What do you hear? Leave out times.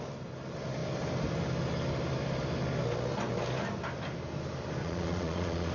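A John Deere 490E excavator's four-cylinder turbo diesel engine running steadily while its boom and bucket are worked.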